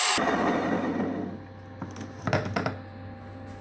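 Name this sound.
food processor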